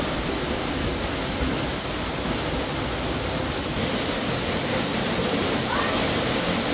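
Waterfall rushing: a steady, even noise of falling water.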